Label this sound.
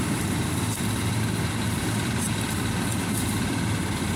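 doll clothes handling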